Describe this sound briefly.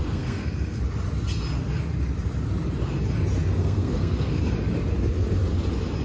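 Double-stack intermodal container freight train rolling past, its well cars' steel wheels making a loud, steady low rumble on the rails.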